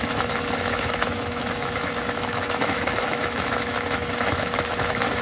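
An engine or motor running steadily: a low hum with one steady tone through it, the tone stopping shortly before the end.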